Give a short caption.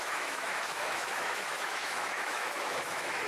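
Audience applauding.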